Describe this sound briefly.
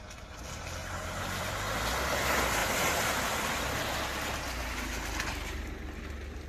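A vehicle driving on the road.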